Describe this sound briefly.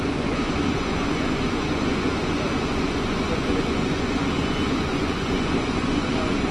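A heavy truck's engine running steadily, an even drone that does not change.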